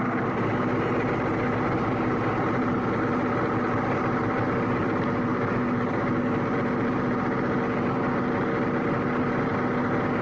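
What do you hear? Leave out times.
Steady engine drone and road noise of a vehicle driving along a highway, heard from a camera mounted on the vehicle itself.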